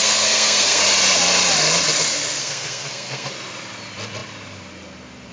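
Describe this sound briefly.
International super stock pulling tractor's turbocharged diesel engine running flat out under load as it drags the sled.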